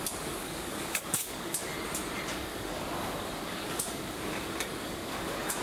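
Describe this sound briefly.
Car assembly-line noise: a steady clattering rumble of machinery with scattered sharp metallic clicks and a short burst of air hiss.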